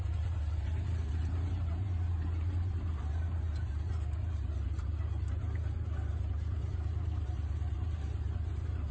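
1961 Ford F-250 pickup's engine running steadily as the truck drives, a loud, deep rumble heard from inside the cab.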